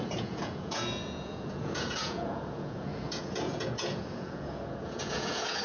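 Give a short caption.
Dishes and metal utensils clinking and clattering against a dishwasher's wire racks as it is loaded.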